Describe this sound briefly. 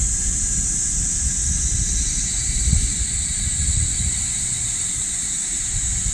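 Steady high-pitched outdoor hiss with an uneven low rumble underneath.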